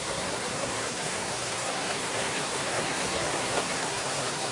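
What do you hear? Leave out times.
Rocky mountain stream rushing over boulders in small cascades, a steady full rush of water.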